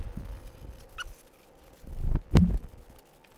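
Workshop handling noises: dull knocks and rubbing as a gloved hand works close by under the machine, the loudest a dull thump about two and a half seconds in, with a faint click a little after one second.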